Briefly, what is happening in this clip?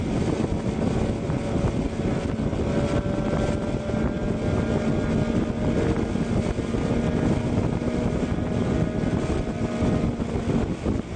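Motorcycle engine running at highway speed with heavy wind noise on a rider-mounted camera.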